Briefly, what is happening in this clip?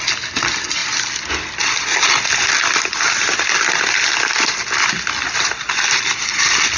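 Packaging being handled during an unboxing.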